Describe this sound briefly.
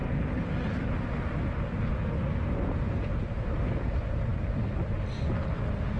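Steady wind rush on the microphone of a camera mounted on a moving bicycle, with the rumble of the tyres on asphalt underneath.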